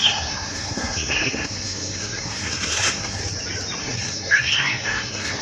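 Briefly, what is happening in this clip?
Steady high-pitched drone of crickets, with faint rustling of leafy branches and sticks and a few sharper clicks as the poles of a brush shelter are handled.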